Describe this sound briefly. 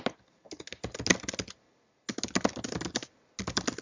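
Typing on a computer keyboard: a few isolated keystrokes.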